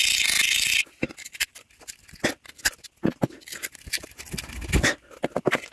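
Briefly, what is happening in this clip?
Rusted steel parts scraped and pried out of a corroded steel bayonet scabbard's mouth with a thin metal rod: several bursts of rough scraping among scattered small metallic clicks and knocks. The internal spring is rotten with rust.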